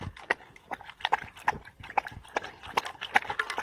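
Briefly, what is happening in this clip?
Dog eating kibble from a stainless steel bowl.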